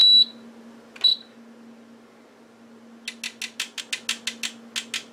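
HP 34401A 6.5-digit multimeter powering up with a key held for its full self-test: one short high-pitched beep, a brief blip about a second later, then a quick run of about a dozen clicks, several a second, from its relays switching through the test.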